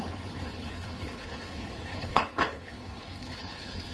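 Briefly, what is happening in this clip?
A frying pan and cookware on a glass-top hob knocking and clinking a few times.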